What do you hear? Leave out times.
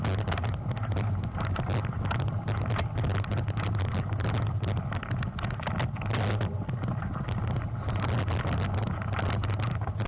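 Mountain bike riding a rough dirt trail, heard through a handlebar-mounted action camera: a constant heavy rumble with dense knocks and rattles as the bars jolt over the ground.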